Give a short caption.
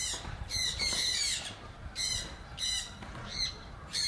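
Birds squawking.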